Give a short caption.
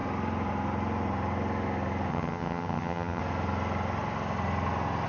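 2008 Kawasaki EX250R (Ninja 250R) 249 cc parallel-twin engine running at a steady idle during an idle test.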